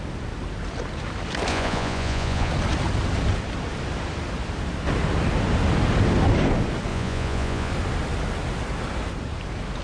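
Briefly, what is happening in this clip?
Waterfall.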